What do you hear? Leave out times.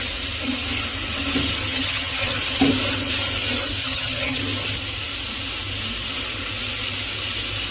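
Chili-and-turmeric spice mixture sizzling in hot oil in a steel karahi, stirred and scraped with a metal spatula.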